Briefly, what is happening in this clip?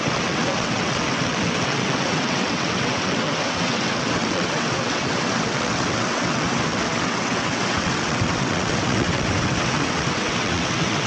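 Muddy floodwater of a swollen river rushing and churning through a breach in its bank, a loud steady rush of water.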